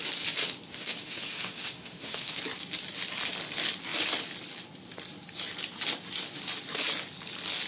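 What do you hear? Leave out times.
A dog tearing and crinkling the wrapping paper off a present with its teeth.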